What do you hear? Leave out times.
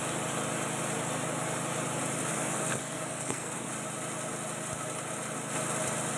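A 6.5 hp single-cylinder petrol engine running steadily, driving the mill of a 3-in-1 feed machine as it grinds feed into meal.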